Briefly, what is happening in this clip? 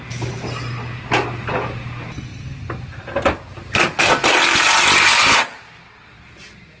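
Knocks and clatter of sheet-metal body panels and hand tools being handled.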